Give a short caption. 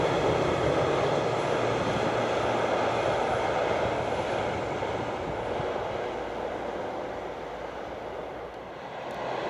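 Diesel multiple-unit passenger train running past while climbing the gradient, its engines working: a steady mechanical noise with a faint high whine.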